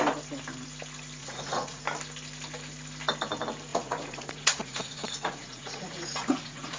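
Oil sizzling in a steel kadai as a South Indian tempering fries: dals, peanuts, cashews and green chillies, with dried red chillies being broken by hand and dropped in. Scattered light clicks and scrapes in the pan.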